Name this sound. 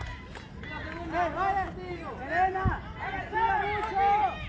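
voices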